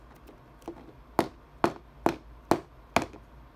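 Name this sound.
top loader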